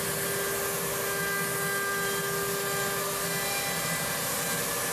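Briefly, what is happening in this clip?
Wood CNC router's spindle running while it cuts into a wooden board: a steady whine over an even cutting noise.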